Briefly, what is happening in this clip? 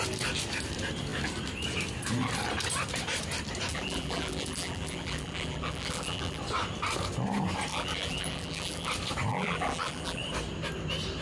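Two huskies play-fighting.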